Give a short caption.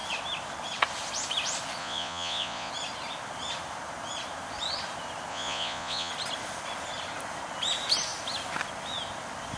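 Small birds chirping in quick repeated calls over a steady outdoor background hiss.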